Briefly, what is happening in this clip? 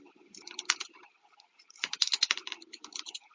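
Small screwdriver working the screws out of a plastic Bluetooth speaker housing: scattered clusters of small clicks and scrapes of metal on plastic.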